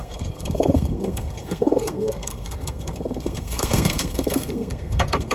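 Domestic pigeons cooing: two short low coos about one and two seconds in, with a few sharp taps later.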